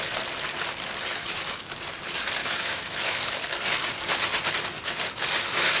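Packaging of powdered sulfur being opened and handled over a sieve: irregular rustling, loudest near the end.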